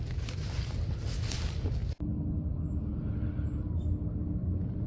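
Dry leaf litter rustling and crackling, with one sharp click about one and a half seconds in. It cuts off suddenly about two seconds in, leaving a quieter steady low hum and a few faint high chirps.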